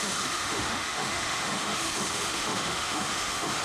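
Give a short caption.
USATC S160 2-8-0 steam locomotive working slowly with its cylinder drain cocks open: a steady hiss of steam with regular pulses.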